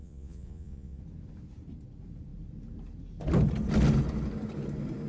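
Stockholm Metro C20 train running with a steady low rumble; about three seconds in, a sudden, much louder rush of noise sets in and stays loud.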